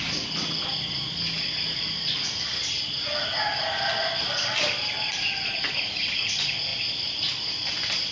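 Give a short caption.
Steady high-pitched insect drone.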